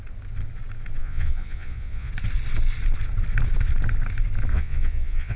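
Wind buffeting the microphone of a bike-mounted camera, with the rattle and scattered clicks of a cyclocross bike riding over rough ground, louder from about half a second in.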